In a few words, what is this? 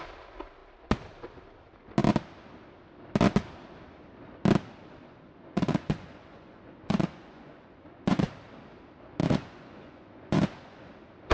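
fireworks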